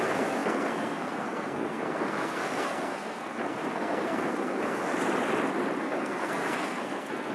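Small sea waves breaking and washing up a sandy beach, a steady rushing wash of surf.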